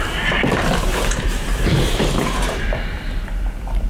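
Rummaging in a cardboard box of sneakers: rustling with a few light knocks and taps as shoes are handled and lifted out, growing quieter near the end.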